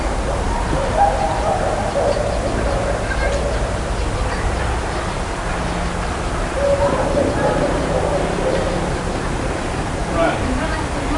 Record by : Alexadros hadjitimotheou
Αποκεντρωμένη Διοίκηση Ηπείρου - Δυτικής Μακεδονίας, Ελλάς, 7 August 2021, 20:52